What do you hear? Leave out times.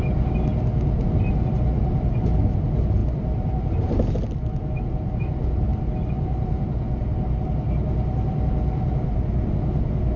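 Inside a semi truck's cab at highway cruise: a steady low engine drone and road noise.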